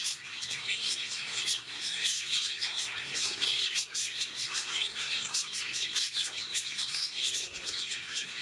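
Budgerigars chattering and warbling: a dense, continuous stream of rapid high chirps with no pauses.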